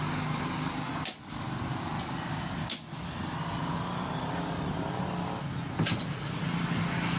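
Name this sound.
hammer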